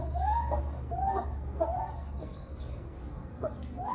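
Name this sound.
animal calls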